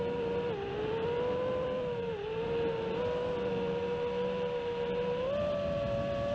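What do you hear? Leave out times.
A 5-inch FPV quadcopter's brushless motors (Geprc SpeedX 2306.5, 1850 kV) spinning three-blade Gemfan 51433 props, giving a steady high whine. The pitch dips and wobbles with small throttle changes.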